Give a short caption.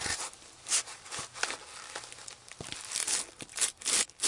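Cardboard box being stamped on and crushed under German Bundeswehr Knobelbecher leather jackboots: irregular sharp crunches and crackles of the flattening cardboard, many in quick succession.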